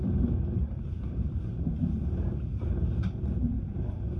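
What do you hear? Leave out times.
Passenger train running at speed, heard from inside the carriage: a steady low rumble of wheels on rails.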